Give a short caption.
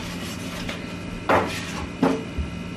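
Unboxing a new Nespresso coffee machine: cardboard and packaging being handled, with scattered knocks and clicks as parts are lifted out and set down, over a steady low hum.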